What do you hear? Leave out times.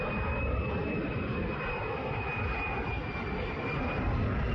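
F-35 fighter's single Pratt & Whitney F135 jet engine on a low, gear-down approach.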